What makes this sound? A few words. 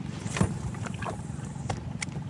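clicks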